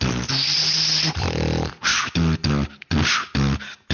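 Solo beatboxing: a held bass note with a hissing high sound over it, then a beat of short pitched bass kicks cut by sharp snare hits about a second apart.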